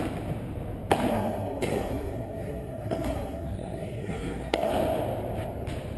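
Padel rally: the ball popping off solid padel rackets and bouncing on the court, several sharp hits about a second or so apart, echoing in a large indoor hall, the loudest nearly four and a half seconds in.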